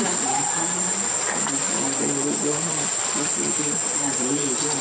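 Insects droning with one steady, unbroken high-pitched whine, with faint distant voices underneath.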